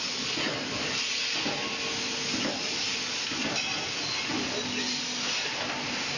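Steady hissing machinery noise from a wheel rim production line, without pause or distinct knocks.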